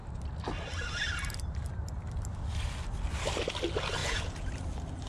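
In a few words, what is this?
fishing reel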